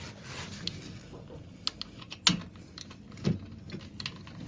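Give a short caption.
Ratchet and quarter-inch hex socket working a motorcycle's transmission drain plug loose.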